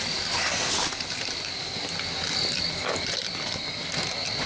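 Crickets chirping in a steady high chorus, with scattered clicks and a rustle of handling about a second in.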